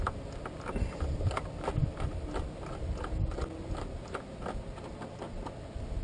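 Irregular light clicks and knocks, a few each second, from hands fitting a tube back onto the top of a Yamaha outboard engine, over a low rumble.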